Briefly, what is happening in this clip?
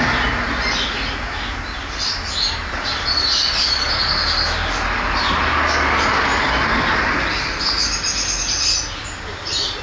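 Many short, high chirps and tweets, on and off throughout, over a steady low hum.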